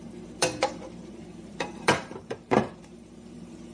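A utensil knocking and scraping against a non-stick frying pan as wilted spinach is scooped out of it: about six sharp clatters spread over roughly two seconds.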